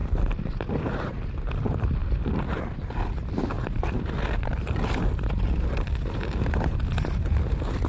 Vodní nádrž Hostivař, iceskate expedition
trip along the botič creek to the frozen dam in Hostivař